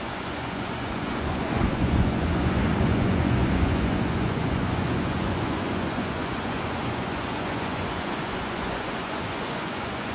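Ocean surf breaking and washing in at the shoreline: a continuous rush of waves that swells about one and a half seconds in and again near the end.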